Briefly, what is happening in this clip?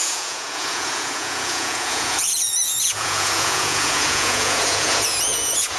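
Steady rushing street noise.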